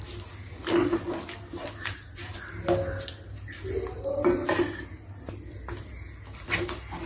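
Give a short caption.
Spatula scraping and knocking against a non-stick kadai as chopped tomatoes and chicken pieces are stirred together. Quiet, with scattered knocks.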